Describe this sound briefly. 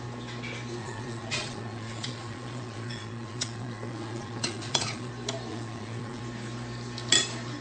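Metal spoons clinking against bowls while eating.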